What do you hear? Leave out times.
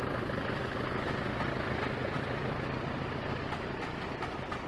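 Diesel train passing.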